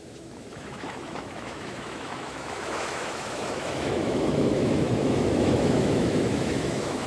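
Sea surf washing up the sand, swelling to its loudest about halfway through and fading again near the end, with wind on the microphone.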